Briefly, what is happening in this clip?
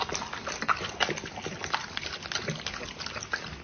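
Dogs licking and chewing wet food from plastic slow-feeder bowls and lick mats.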